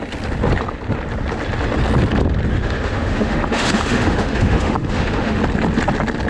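Lapierre GLP2 electric enduro mountain bike riding a rough singletrack: wind buffeting the microphone, tyres running over dirt and stones, and the bike rattling with frequent knocks over the bumps.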